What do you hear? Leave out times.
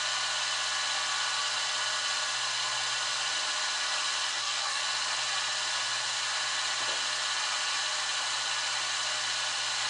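Benchtop milling machine running steadily.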